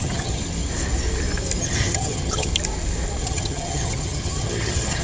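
Steady wind rumble on the microphone over outdoor ambience, with a few faint short bird chirps.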